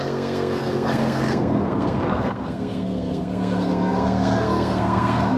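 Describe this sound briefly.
Offshore racing powerboats' engines running flat out as the boats pass at speed, a loud steady drone of several engine notes over a hiss of water.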